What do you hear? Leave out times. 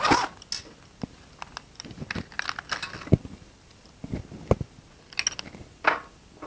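Handling noises as a tyre plug kit is unzipped from its vinyl pouch and unpacked onto a diamond-plate metal tabletop: a zip, rustling of paper and plastic, and scattered clicks and clacks of tools being set down.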